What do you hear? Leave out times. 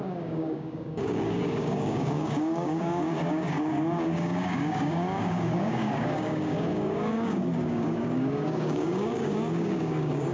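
Several folk-race cars' engines revving hard through a corner, their pitch climbing and dropping with throttle and gear changes as they pass.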